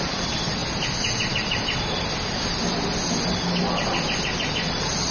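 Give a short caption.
Insects calling.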